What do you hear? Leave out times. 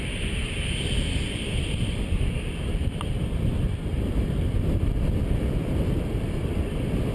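Wind rushing over a GoPro HD Hero's microphone on a road bike riding at speed: a steady, loud low rushing noise, with a few faint ticks.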